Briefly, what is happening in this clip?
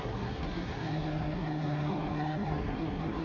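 Snowmobile engine running steadily under way on a groomed trail, heard from aboard the moving sled, its pitch wavering slightly with the throttle.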